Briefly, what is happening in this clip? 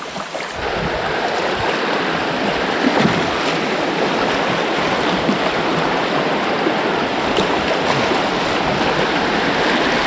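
Rushing river water around a kayak in a shallow rapid.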